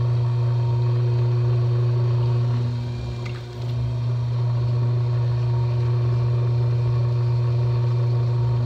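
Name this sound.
pottery wheel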